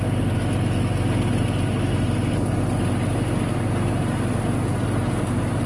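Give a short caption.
Gehl 400 forage harvester chopping standing corn, its cutterhead and feed running steadily together with the tractor engine pulling it under load.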